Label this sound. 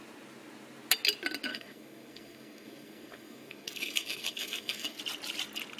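glass jar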